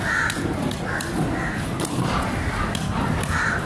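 Crows cawing in a run of short, harsh calls about half a second apart, with sharp little clicks between them.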